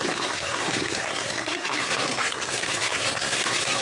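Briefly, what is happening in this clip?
Goose and potato curry bubbling and sizzling in a large metal pot, with a steady crackle, as chunks of raw potato are tipped in and stirred through with a wooden spatula.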